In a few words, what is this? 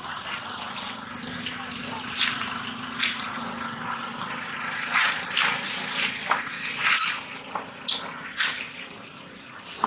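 insect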